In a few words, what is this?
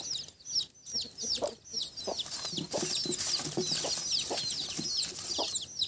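chicken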